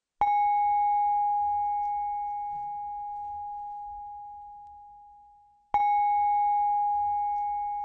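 Singing bowl struck twice, about five and a half seconds apart. Each strike gives a sharp onset and then a clear, steady ring with a few higher overtones that slowly fades. The first ring has died away just as the second strike comes, and the second is still ringing near the end.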